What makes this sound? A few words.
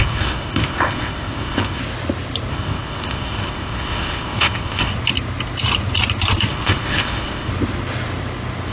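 metal plate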